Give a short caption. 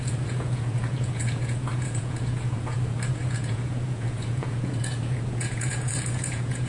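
Toy poodle eating dry kibble from its bowl: faint, irregular crunching and small clicks in scattered clusters, over a steady low hum.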